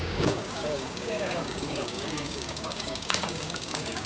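A steady low engine hum that cuts off about half a second in, followed by indistinct background voices, with a sharp click near the end.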